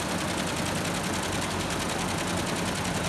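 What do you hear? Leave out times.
Computerized embroidery machine running.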